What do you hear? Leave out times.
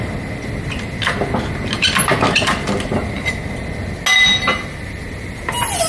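Steel rib and press tooling clinking and knocking together as the bent sheet-metal rib is handled and pressed in a benchtop shop press: scattered light metallic clicks.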